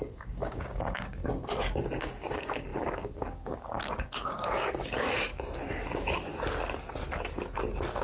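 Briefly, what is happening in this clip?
Close-miked eating: a person chewing and biting with irregular crunches and wet mouth sounds, including crisp fresh lettuce leaves.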